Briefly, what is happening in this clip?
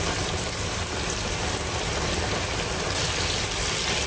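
Flour-dredged chicken pieces deep-frying in hot oil in a cast-iron skillet.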